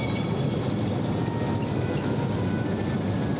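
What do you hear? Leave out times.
Rice combine harvester running, heard from inside its cab: a loud, steady drone of engine and machinery, with thin high whistling tones coming and going over it.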